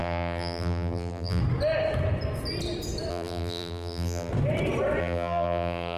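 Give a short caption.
Live basketball game in a gym: a basketball dribbled and bouncing on a hardwood court in short sharp knocks, mixed with players' and spectators' voices calling out, all echoing in the large hall.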